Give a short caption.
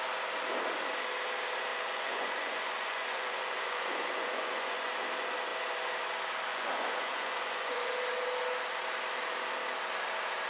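Steady drone of a Columbia 350's six-cylinder Continental IO-550 engine and propeller at climb power, heard in the cabin with the rush of the airflow.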